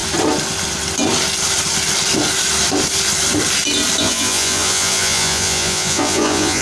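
Chopped onions and tomatoes sizzling in hot oil in a steel pan, with a spatula stirring and scraping the pan in repeated strokes as the tomatoes are sautéed down until soft. The sizzle gets louder about a second in.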